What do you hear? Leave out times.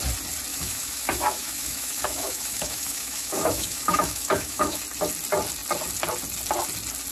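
Sliced onions and bell peppers sizzling in oil in a frying pan, with a spatula scraping and knocking against the pan at irregular moments as they are stirred.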